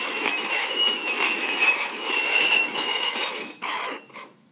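Four metal cups being slid and shuffled across a tabletop: a dense scraping with small clinks and a faint ringing from the cups, stopping a little after three and a half seconds in with two last short scrapes.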